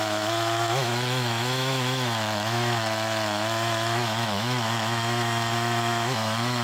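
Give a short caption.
Two-stroke chainsaw cutting through a log, its engine pitch rising and falling as the chain bites into the wood.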